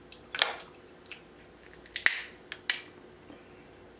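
Close-miked eating sounds of sauce-coated snow crab meat: several sharp, wet clicks and smacks of lips and mouth, the loudest about half a second and a little over two seconds in.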